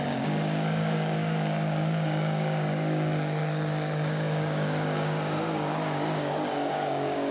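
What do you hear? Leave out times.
International semi truck's turbocharged diesel engine running under heavy pull.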